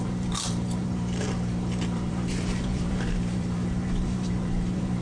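Ridged potato chips (Flamin' Hot Barbecue Ruffles) crunched between the teeth, a few sharp crunches in the first couple of seconds and fainter ones after. Under them runs a steady low hum.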